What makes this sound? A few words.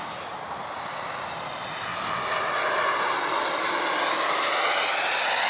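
model jet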